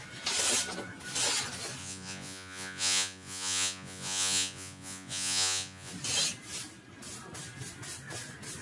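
Rhythmic scraping strokes, about one a second, growing weaker in the last couple of seconds.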